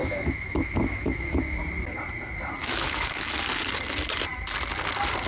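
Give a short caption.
Parcel being handled and opened.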